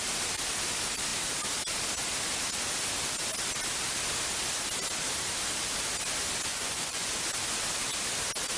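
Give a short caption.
Steady white noise: an even, unchanging hiss, brightest in the high frequencies.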